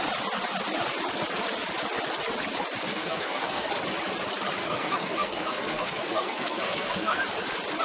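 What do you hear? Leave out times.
Water gushing steadily out of a sculpted rock fountain spout and splashing down in a continuous, even rush.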